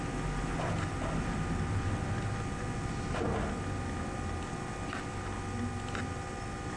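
A steady low hum of background noise, with a few soft clicks scattered through it.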